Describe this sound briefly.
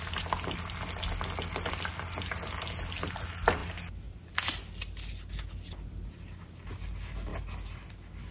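Scattered clicks and knocks of objects being handled.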